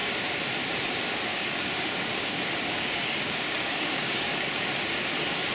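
A steady, faint hiss of outdoor background noise, even and unchanging, with no distinct events.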